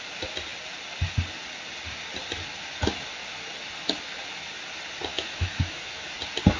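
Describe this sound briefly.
A dozen or so faint clicks of a computer mouse and keyboard keys, scattered irregularly, some in quick pairs.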